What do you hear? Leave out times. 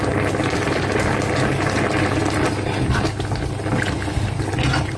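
Pork-bone curry bubbling at a boil in a wok, with a spoon scraping and knocking against the pan as it is stirred: a steady bubbling broken by scattered sharp clicks.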